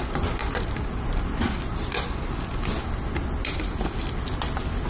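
Scattered light clicks and taps of small objects being handled, with two sharper snaps about two seconds and three and a half seconds in.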